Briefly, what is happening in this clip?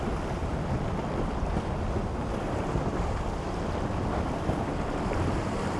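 Powerboat engines running as boats pass through the inlet, over the wash of waves and surf, with wind buffeting the microphone.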